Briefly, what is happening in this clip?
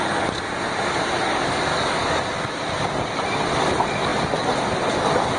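Jeep Grand Cherokee driving over a gravel fire road, heard from inside the cabin: a steady rumble of the tyres crunching over gravel together with the engine running and wind noise.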